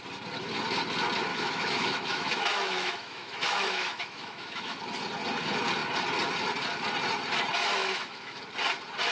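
Engine-driven JG 125 forage chopper running and shredding leafy branches fed into its chute, the noise swelling and easing as material goes through, with brief lulls about three seconds in and again near the end.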